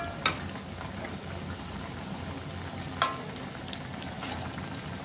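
Potato perkedel in an egg coating deep-frying in a wok of oil, a steady sizzling and bubbling, the oil frothing from the egg. A metal spatula clinks against the wok three times: at the start, about half a second in, and more sharply about three seconds in.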